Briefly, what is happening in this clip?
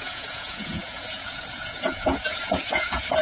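Soaked green moong dal sizzling in hot oil in a metal pot, with a slotted spatula scraping and clicking against the pot as it is stirred.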